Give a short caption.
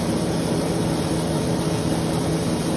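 Metal lathe running steadily with a constant hum and a few held low tones, turning a reamer that opens up the bores of brass trumpet valve casings.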